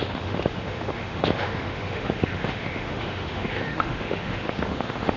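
Steady hum and hiss of an old film soundtrack, with scattered clicks and a few short high chirps.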